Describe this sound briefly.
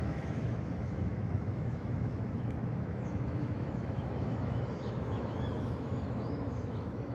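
Steady distant city traffic hum, with many small birds chirping over it throughout.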